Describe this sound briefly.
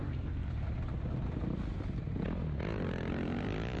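Dirt bike engine running hard on a motocross track, its pitch climbing and dropping again and again with the throttle and gear changes, with wind rushing over the microphone.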